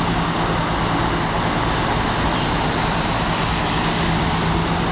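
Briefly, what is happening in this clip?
Steady road traffic and idling vehicle engines, a constant wash of noise over a low engine drone.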